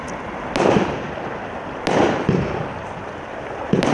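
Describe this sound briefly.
A 25-shot, 0.8-inch straight firework cake firing shot after shot.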